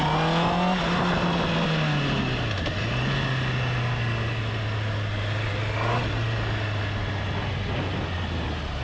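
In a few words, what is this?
motorcycle engine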